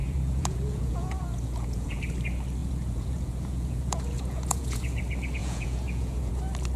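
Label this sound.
motor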